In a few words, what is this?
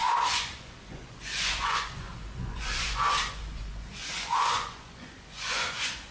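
breathing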